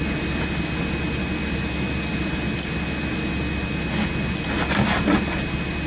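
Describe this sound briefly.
Opened IBM hard disk drive running, with a faint steady high-pitched whine and a few sharp, irregularly spaced clicks from its head actuator.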